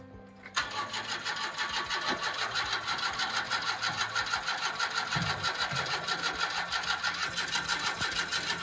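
A 1971 Opel Kadett B's starter motor cranking the engine in a fast, even rhythm, beginning suddenly about a second in, without the engine catching.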